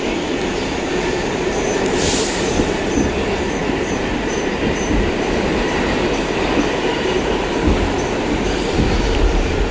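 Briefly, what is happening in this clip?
New York City subway 6 train running at speed, heard from aboard: a steady rumble of wheels on rail, with clacking over rail joints.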